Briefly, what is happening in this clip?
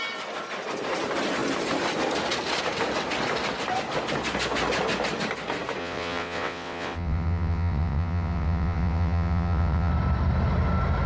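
A streamlined Norfolk & Western class J steam locomotive passes close by with a dense rush of steam and exhaust hiss.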